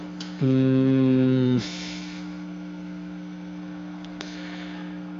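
A man hums a thoughtful "hmm" on one steady pitch for about a second, over a steady electrical mains hum; a couple of faint clicks follow later.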